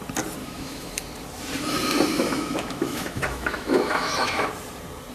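Bench handling sounds of watch work: a few light clicks, then two spells of rustling and scraping as the watch movement in its metal movement holder is handled on the bench mat.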